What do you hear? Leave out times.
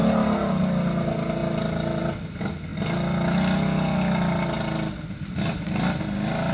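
ATV engines running and revving hard as the quads wade through deep mud water.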